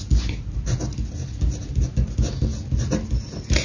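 A pen writing on paper: faint, irregular short scratching strokes.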